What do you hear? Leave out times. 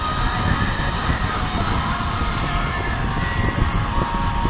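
Wind buffeting the microphone of a camera on a moving bicycle: a steady, gusty low rumble with a haze of road noise.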